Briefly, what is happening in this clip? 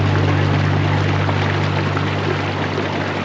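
Shallow creek water running over rocks, a steady rush.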